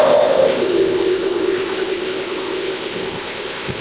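A single steady tone that wavers slightly in pitch and slowly fades, over a faint hiss.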